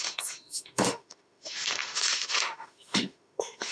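Papers and a spiral sketchbook being handled and shuffled on a desk: rustling and scraping, with a few sharp knocks, the clearest about a second in and again about three seconds in.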